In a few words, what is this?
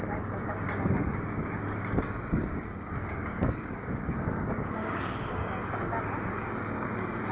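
vehicle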